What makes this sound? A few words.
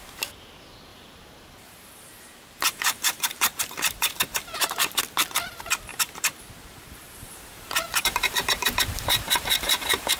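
drawknife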